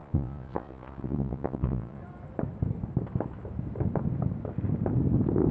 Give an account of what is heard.
Sound effects > Natural elements and explosions
4th July Fireworks
Recording during 4th of July celebrations, sounded kinda like the background of a warzone and came out really cool. Recorded using a Tascam DR-40X
atmosphere, background, background-sound, bombs, fireworks, soundscape, war